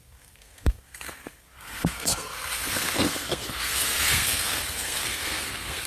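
Close handling noise inside a survival shelter: a single sharp click about half a second in, two knocks a little later, then steady rustling of fabric and dry leaves as things are moved about.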